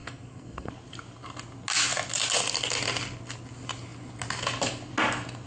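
Biting into a thick, microwave-crisped white corn tortilla taco shell: a sharp loud crunch about two seconds in, then a run of crackling crunches as it breaks up and is chewed, with another sharp crunch about five seconds in.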